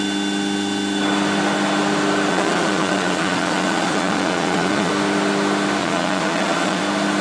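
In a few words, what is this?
lathe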